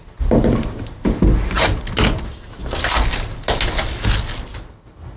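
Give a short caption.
Cellophane shrink wrap being torn and crinkled off a Panini Court Kings basketball hobby box, in a series of short rips and crackles. A few light knocks come from the cardboard box being handled.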